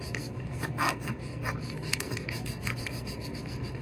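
Cotton-tipped applicator, wet with neutralizer, scrubbing a wooden mannequin's surface: faint, irregular scratchy rubbing with small ticks, over a faint steady low hum.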